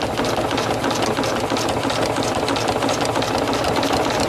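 Janome 6600P sewing machine stitching steadily at speed, its needle making a rapid, even run of clicks as a line of free-motion ruler quilting is sewn.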